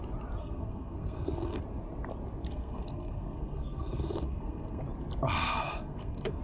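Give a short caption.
A person chewing food close to the microphone.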